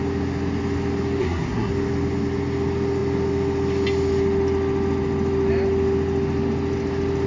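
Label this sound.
skid steer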